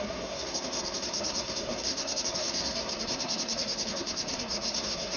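Graphite pencil lightly shading on paper: a faint, steady scratching of quick, even little strokes.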